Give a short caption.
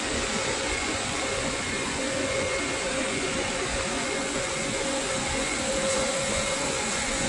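Roborock S50 robot vacuum cleaner running.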